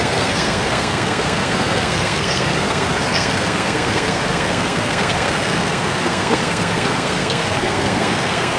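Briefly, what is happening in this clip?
Steady outdoor background hiss, even and unchanging, with a few faint high chirps scattered through it.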